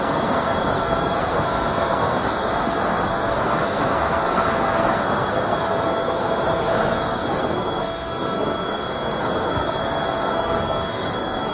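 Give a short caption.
Electric ducted fan of a Techone Neptune flying wing running at a steady high-pitched whine, heard close-up from just behind the fan.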